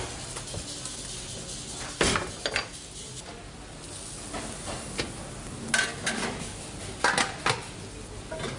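Metal cookware clanking: aluminium stockpot lids and pans knocked and set down, several sharp clanks over a steady kitchen hiss.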